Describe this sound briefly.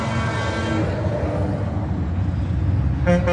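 Truck air horns blowing over the low rumble of passing diesel trucks.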